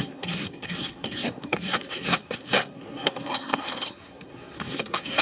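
Farrier's steel hoof rasp filing the outer wall of a shod horse's hoof in quick back-and-forth strokes, with a short pause about three and a half seconds in before the rasping resumes.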